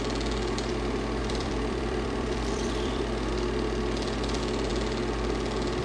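Super 8 film projector running: a steady mechanical whir and hum with a fast, fine, even clatter from the film transport.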